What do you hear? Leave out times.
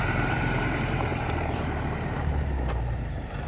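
John Deere 5525 tractor's diesel engine running as the tractor drives across gravel.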